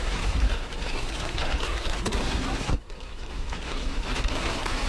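Rain falling on the roof of a vehicle, heard from inside the cabin: a steady hiss over a low rumble, which drops out briefly about three seconds in and then returns.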